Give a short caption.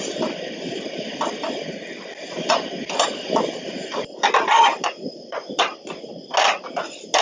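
Steady hiss of a portable gas camp stove burner under a frying pan, with light taps as bun halves are set in the pan.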